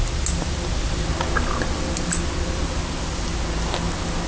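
Pre-decimal sixpence coins clicking against one another as they are handled and sorted in the hand: a few sharp, isolated clinks, the clearest about half a second in and just over two seconds in.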